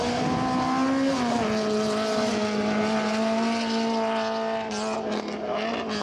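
Historic open-wheel single-seater racing car's engine running hard at high revs. It drops in pitch once about a second in as it changes up a gear, then holds a steady note. Near the end the note thins out, with a few sharp crackles.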